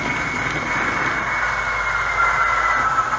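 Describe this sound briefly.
HO scale model train running slowly along the track.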